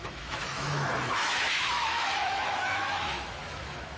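Car tyres squealing on the pavement for about two seconds, the squeal's pitch dipping and then rising again.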